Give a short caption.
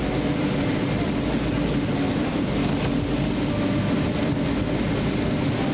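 Steady low rumble inside the cabin of a Boeing 777-300 as it taxis, engines and airframe droning evenly.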